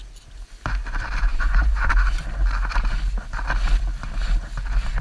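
Snowmobile under way, setting off sharply about a second in: engine and track running, with heavy wind buffeting on the microphone. The riders put a vibration down to a drive belt that is far too tight.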